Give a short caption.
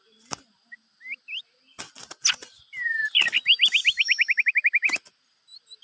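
White-rumped shama singing.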